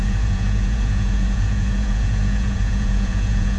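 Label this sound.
lathe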